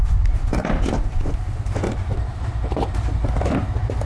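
Plastic miniature circuit breakers, pliers and wire being handled on a wooden tabletop: a scatter of short clicks and knocks, the sharpest about half a second in, over a steady low hum.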